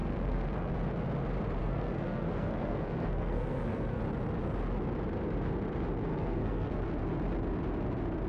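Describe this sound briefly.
Falcon 9 rocket's nine Merlin first-stage engines firing during ascent.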